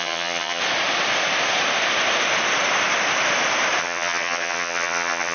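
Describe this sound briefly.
Rapids of a fast mountain river rushing over a rocky bed.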